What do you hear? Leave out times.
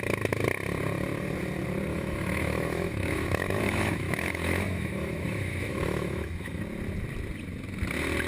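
Racing quad (ATV) engine running hard, revs rising and falling as it is ridden along a rough wooded trail, heard from the machine itself, with clattering and scraping from the bumps.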